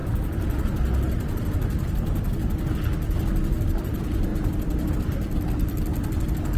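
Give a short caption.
Street traffic: vehicle engines running with a steady low rumble and a faint steady hum under it, a few light clicks on top.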